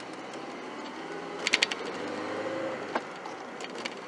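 1995 Ford Ranger's 2.5 L four-cylinder engine, heard from inside the cab, pulling the truck away from a stop and rising in pitch as the revs climb. A brief cluster of clicks comes a little under two seconds in.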